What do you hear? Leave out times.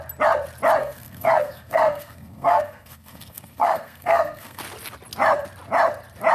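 A dog barking repeatedly.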